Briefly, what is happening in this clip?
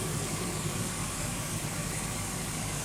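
Steady mechanical hum and fan-like whir inside an enclosed Ferris wheel gondola as the wheel turns, with a faint steady high tone.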